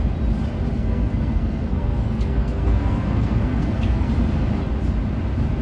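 City bus heard from inside the passenger cabin while driving: steady low engine and road rumble.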